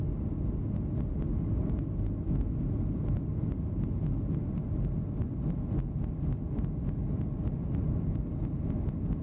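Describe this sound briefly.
Cabin noise inside a Boeing 737-800 taxiing: its CFM56 engines running at low power and the airframe rolling on the ground make a steady low rumble, with faint light clicks throughout.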